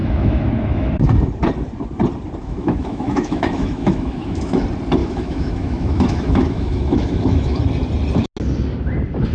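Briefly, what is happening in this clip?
71-623 low-floor trams running past on street track, a steady rolling rumble.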